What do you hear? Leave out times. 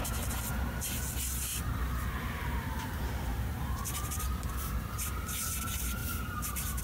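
Felt-tip Sharpie marker scratching across paper in short, uneven strokes of handwriting, over a faint steady low hum.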